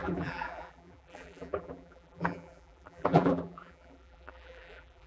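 Knocks and clunks of a microwave oven's sheet-metal casing being handled while it is taken apart. There is a sharp knock at the start, another about two and a half seconds in, and the loudest about three and a half seconds in, with lighter handling noise between.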